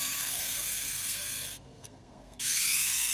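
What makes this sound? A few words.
power tool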